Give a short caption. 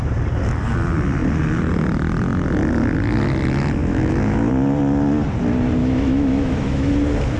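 Motocross bike engine revving hard and dropping back again and again as the rider accelerates and rolls off around the dirt track, with heavy wind rumble on the helmet-mounted microphone.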